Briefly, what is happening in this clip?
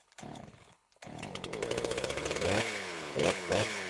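Small engine pull-started: three short pulls turn it over, it catches on the third and runs.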